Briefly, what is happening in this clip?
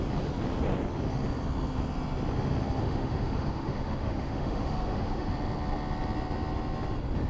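Motorcycle engine running while riding, with heavy wind rumble on the microphone.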